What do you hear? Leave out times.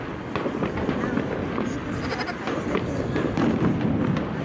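Fireworks bursting and crackling, with many short pops and a low rumble, over people talking in the background.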